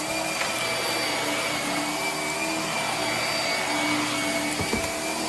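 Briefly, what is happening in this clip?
Hart upright vacuum cleaner running on carpet: a steady motor whine over rushing airflow, with a lower tone that shifts slightly as it is pushed back and forth.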